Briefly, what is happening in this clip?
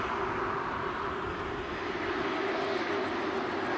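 Jet engines of an Airbus A350 (Rolls-Royce Trent XWB) at high power as the airliner departs.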